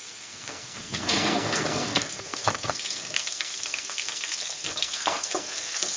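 Carrot strips sizzling in hot oil in a non-stick frying pan; about a second and a half in the sizzle grows suddenly louder as sliced fennel goes in on top. After that a wooden spatula scrapes and taps against the pan in short irregular strokes as the vegetables are stirred.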